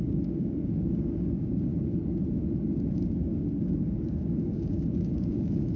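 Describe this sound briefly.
Boeing 737 jet engines at takeoff power heard inside the passenger cabin during the takeoff roll: a steady, loud, deep roar.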